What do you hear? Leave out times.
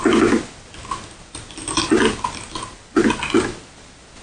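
Computer keyboard typing.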